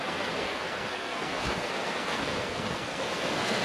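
Shallow surf washing in over a sandy beach, a steady rush of small breaking waves that swells louder as a wave comes in near the end.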